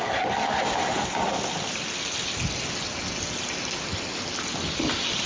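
Lamb pieces frying in olive oil in an aluminium frying pan: a steady sizzle as the meat begins to brown.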